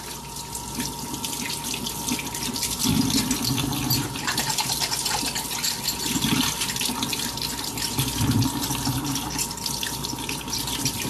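Kitchen sink faucet running steadily while hands are washed under the stream, the splashing swelling now and then as the hands move through the water.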